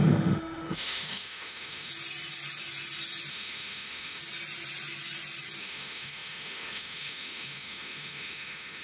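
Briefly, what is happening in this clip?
Air-driven spray nozzle of a compressor-fed parts-washing cabinet hissing as it blasts washing solution onto a greasy part.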